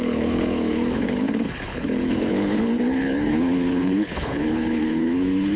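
Trail dirt bike's engine pulling away and accelerating, its note climbing in three pulls with short dips between as the rider shifts up through the gears, then settling to a steadier lower note near the end.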